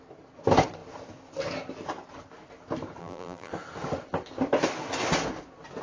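Cardboard Funko Pop box and its packaging being opened and handled: irregular rustles, scrapes and taps, with a sharp one about a second in and a longer stretch of rustling near five seconds.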